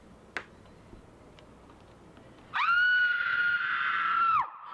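A young woman screaming: one long, high-pitched scream held at a steady pitch for about two seconds, starting about two and a half seconds in. A single sharp click comes about half a second in.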